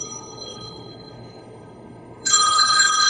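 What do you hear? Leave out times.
Mobile phone ringtone ringing: a fading ring.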